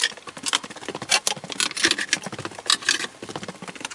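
Irregular clicks, knocks and rustles of someone moving about a workshop and handling tools and clamps. No steady motor or tool is running.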